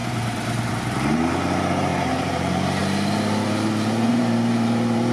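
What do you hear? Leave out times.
IFA W50 truck's engine running under load while wading through mud and water.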